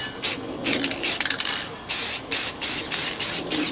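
Aerosol spray-paint can hissing in short, quick bursts, a couple at first and then about three a second through the second half, laying down a light first tack coat of paint.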